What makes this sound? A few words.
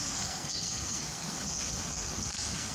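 ambience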